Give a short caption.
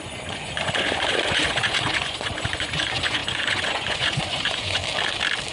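Ride noise of a bicycle.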